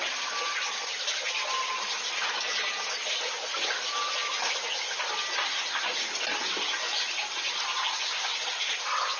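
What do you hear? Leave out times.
Scattered light knocks and clicks as a bamboo pipe is handled and fitted against a metal rice-wine still, over a steady watery hiss, with short high chirps now and then.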